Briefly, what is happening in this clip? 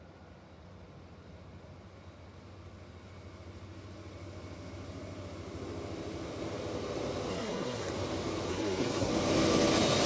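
Freight train led by two Aurizon LDP-class diesel locomotives approaching and passing.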